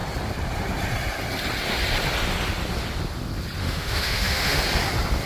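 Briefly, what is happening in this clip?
Ocean surf washing onto a sandy beach.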